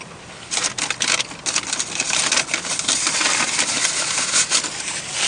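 A person chewing a mouthful of burger close to the microphone: irregular mouth clicks and smacks.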